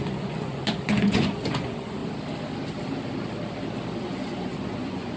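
A few sharp knocks and clatters of wooden hive parts being handled, about a half to one and a half seconds in, over a steady low hum.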